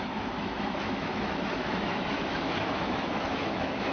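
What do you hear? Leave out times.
A passenger train passing close by.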